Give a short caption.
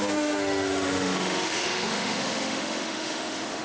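Light propeller aircraft, a high-wing microlight, flying low past with its engine running steadily.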